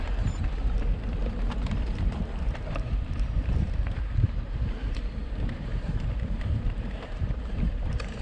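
Wind buffeting the microphone over a mountain bike riding fast on a rough gravel track, with scattered clicks and knocks of the bike rattling over the ground.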